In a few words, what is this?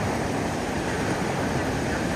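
ocean surf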